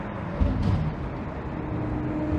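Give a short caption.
Front-loading garbage truck's diesel engine running.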